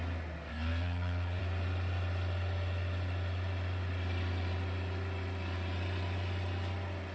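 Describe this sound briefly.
Diesel engine of a Clark Michigan 35B wheel loader running steadily under load while it pushes and lifts a bucket of grass silage up the pit, with three brief dips in level.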